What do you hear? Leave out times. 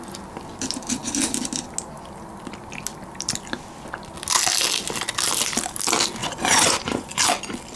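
Crispy-battered Korean market fried chicken being pulled apart by hand.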